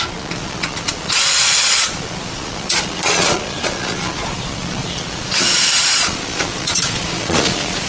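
Cordless drill-driver backing out screws from a sheet-metal computer drive bay: short whirring runs, two of them longer, at about one and five seconds in, with a brief one between. Sharp clicks and metal clanks come between the runs and near the end as the drive cage is worked loose.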